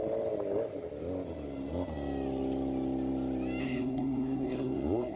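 Green Kawasaki sport bike's engine through a Yakuza aftermarket exhaust, revved up and held at a steady high rev for about three seconds, then dropping briefly and climbing again near the end.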